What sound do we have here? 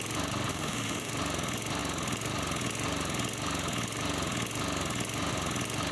Sound effects > Other mechanisms, engines, machines
2007 era Briggs & Stratton Quantum 65 starting, sputtering, running and shutting off. This engine will most likely be parted (if there is anything good to part, honestly), since the valve seats are shot (hence the popping noises) and so is the cylinder. Recorded with my phone.
pop, sputter, engine, lawnmower, stall, lawn, run, starting, start, 4stroke, backfire, four-stroke, fourstroke, motor, machine, mower, stop